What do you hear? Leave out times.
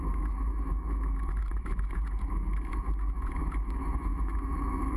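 Steady rushing and rumbling of a fat bike riding down packed snow, heard through a handlebar-mounted action camera: wind on the microphone and the wide knobby tire rolling over the snow, with a hum that wavers with speed.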